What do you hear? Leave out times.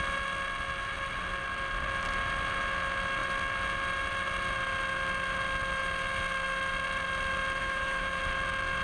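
Electric motor and propeller of a Blitz RC Super Skysurfer model glider running flat out at full throttle, a steady high-pitched whine with rushing noise, heard from the camera on board. Even at full power the plane is being pushed backwards by a strong headwind.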